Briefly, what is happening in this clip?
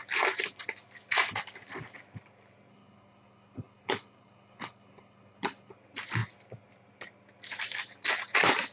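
Trading-card pack wrappers crinkling and tearing, and cards being slid and flipped by hand, in scattered rustling bursts.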